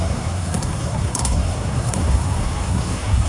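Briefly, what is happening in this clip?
Wind buffeting the microphone as an uneven low rumble, with a few scattered light clicks.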